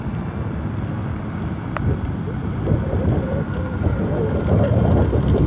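Wind buffeting the microphone: a low, uneven noise that grows louder about halfway through, with one sharp click about one and a half seconds in.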